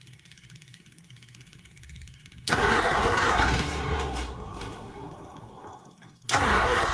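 1944 Ford flathead V8 cranked over by its starter without catching, in two bursts: one starting about two and a half seconds in and fading over about four seconds, the next starting near the end. The owner puts the failure to fire down to the carburetor not giving it enough fuel.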